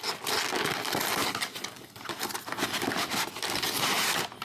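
A trading-card deck box and its plastic packaging being opened and handled: crinkling and rustling with many small clicks, loudest about half a second in and again near the end.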